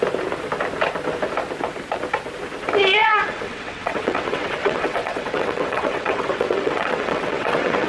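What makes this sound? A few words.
cat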